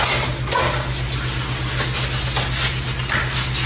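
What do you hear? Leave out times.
Kitchen handling sounds: a few short rustles and knocks.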